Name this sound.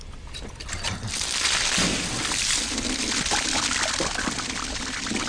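water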